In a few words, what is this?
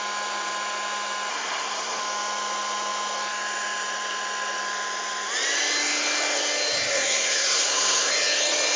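hair dryer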